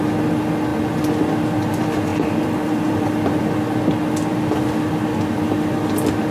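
Small plastic action-figure parts being handled, giving a few faint scattered ticks and one sharper click about two seconds in, as an accessory is worked into the figure's hand. A steady hum runs underneath.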